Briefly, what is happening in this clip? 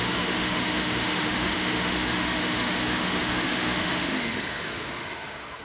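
Ninja countertop blender switched on, blending a coffee, almond milk and protein powder drink.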